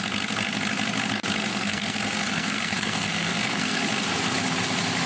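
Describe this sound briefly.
The Ford Model A four-cylinder engine on a 1931 Gleaner pull-type combine running steadily.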